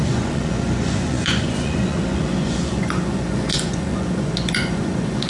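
Six or so short, sharp clicks spaced irregularly over about four seconds, the first, about one and a half seconds in, the loudest, over faint room hum.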